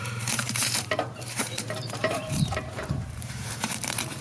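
Butchering knife cutting the back strap away from a hanging wild boar carcass: irregular sharp clicks and scrapes as the blade tip works along the backbone.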